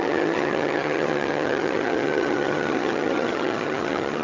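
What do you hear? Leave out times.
Nagano Electric Railway 8500-series electric train heard from inside the car in a tunnel, braking into a station.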